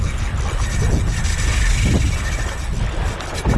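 Strong wind buffeting the microphone over waves sloshing against the kayak, with a few short sharp sounds near the end.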